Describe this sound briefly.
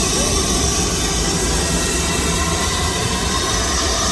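BR Standard Class 9F steam locomotive moving slowly past, with a steady hiss of escaping steam over the low rumble of its wheels on the rails.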